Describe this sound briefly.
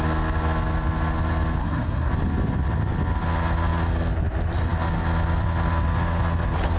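Suzuki AX100's two-stroke single-cylinder engine and exhaust under way, heard from the rider's seat.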